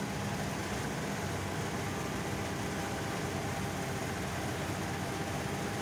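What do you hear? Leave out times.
Bizon Z020 combine harvester running under load while cutting wheat, heard from the driver's seat: a steady engine-and-machinery drone with a constant high whine running through it.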